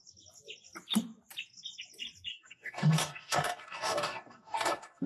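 Marinated whole chickens being handled and tied onto a metal skewer rod with wire: sharp metallic clicks near the start and about a second in, then a run of wet handling and scraping sounds about two and a half to four and a half seconds in.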